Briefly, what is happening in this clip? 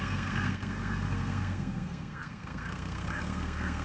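Mahindra Arjun 555 DI tractor's four-cylinder diesel engine running steadily under load as it tows a trailer heavy with sugarcane.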